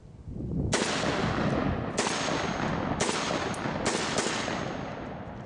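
Lion X4 shotgun firing five shots in a string, the last two close together, each followed by a long echo that fades away. The mixed, decades-old shotshells all fire and the gun keeps cycling without a jam.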